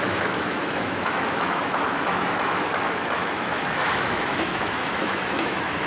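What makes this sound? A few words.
excavator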